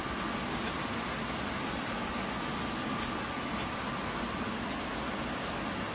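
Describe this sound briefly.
Heat-shrink tunnel of a kitchen-towel roll packing machine running: a steady blower and conveyor whir with a low hum and a faint high whine.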